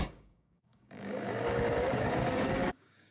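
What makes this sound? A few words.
electric drill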